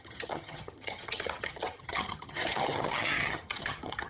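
Stiff plastic toy packaging crackling and clicking as it is handled and pulled open, with a louder spell of crinkling about two and a half seconds in that lasts about a second.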